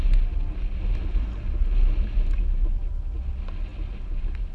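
Strong wind buffeting the microphone in a heavy, uneven low rumble, over choppy water splashing around a kayak, with scattered sharp ticks.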